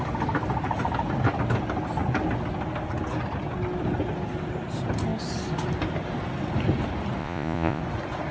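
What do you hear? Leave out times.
Fujitec escalator running: a steady low rumble from the moving steps and drive.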